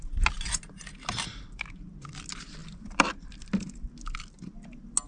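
Someone eating crunchy food: irregular crunches and small clicks of chewing, with one sharper crack a little past the middle.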